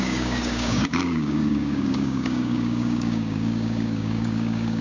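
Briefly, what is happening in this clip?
McLaren P1's twin-turbo V8 running at low revs as the car pulls slowly away.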